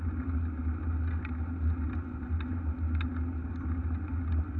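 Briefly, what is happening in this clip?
Steady low rumble and hiss of a bicycle-mounted camera riding over brick paving, with wind on the microphone and many short sharp ticks and rattles from the bike and mount over the bricks.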